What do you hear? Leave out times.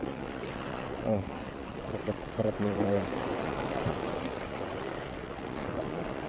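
Sea waves washing against rocks, with wind on the microphone: a steady rushing noise.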